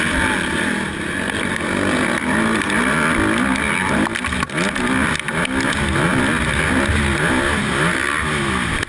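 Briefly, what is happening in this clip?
Honda 250R motocross bike engine at racing speed, its revs rising and falling again and again as the rider accelerates, shifts and backs off for turns, over a steady rush of noise.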